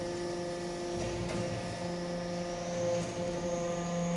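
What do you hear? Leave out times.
Hydraulic pump and motor of a vertical metal-chip briquetting press running with a steady hum and whine, holding several constant pitches.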